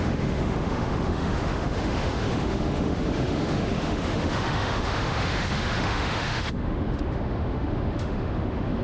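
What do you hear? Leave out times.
Wingsuit flight airflow buffeting the camera's microphone: a loud, steady rumbling rush of wind.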